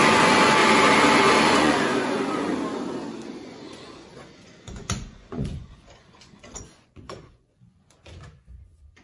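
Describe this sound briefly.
Sanitaire commercial upright vacuum running.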